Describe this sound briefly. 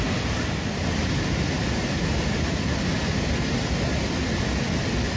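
Steady rushing of a wide waterfall, a broad sheet of muddy floodwater pouring over a long ledge and crashing into the pool below.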